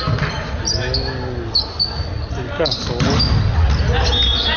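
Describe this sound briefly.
Volleyball rally in a gym: players and spectators shouting and cheering, echoing in the hall, with sharp hits of the ball and brief sneaker squeaks on the court floor.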